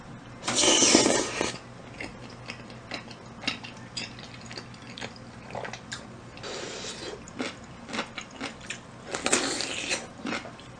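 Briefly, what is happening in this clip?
Close-up eating sounds: crunchy bites and chewing, with chopsticks and a fork clicking against a ceramic dish.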